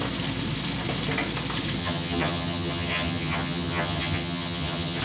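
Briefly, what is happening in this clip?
Food frying in oil in a frying pan, a steady sizzle, with a few sharp knocks from kitchen utensils.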